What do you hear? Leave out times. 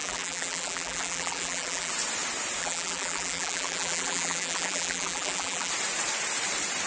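Heavy rain pouring down steadily, an even hiss of downpour.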